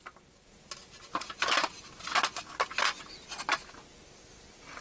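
Cylindrical lithium-ion battery cells clinking against each other and the metal tin as they are handled: about six sharp clicks between one and four seconds in.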